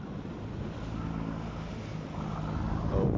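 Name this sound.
wind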